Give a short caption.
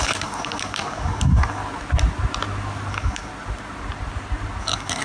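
Plastic food wrapper crinkling under gloved hands.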